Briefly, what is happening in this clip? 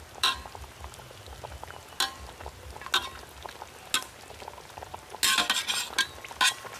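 Chicken legs sizzling in a bubbling sauce in a metal pot, with a steady hiss.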